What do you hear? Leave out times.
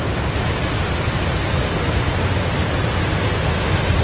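Muddy floodwater pouring over a tiered rock waterfall: a loud, steady rush of falling water.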